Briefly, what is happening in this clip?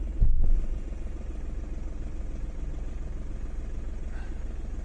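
Škoda Fabia's engine idling, heard from inside the cabin as a steady low hum.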